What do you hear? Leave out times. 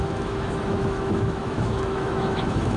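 Car driving at expressway speed: steady low rumble of tyres and engine, heard from inside the car.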